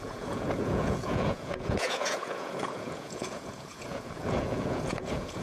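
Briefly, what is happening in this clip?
Hooked carp splashing and thrashing at the surface near the bank as it is played in on a rod and spinning reel.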